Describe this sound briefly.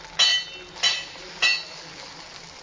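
Spoonfuls of paniyaram batter sizzling as they drop into hot ghee in the wells of a paniyaram pan. A short burst of sizzling comes with each one, about nine in all, over a low steady frying hiss.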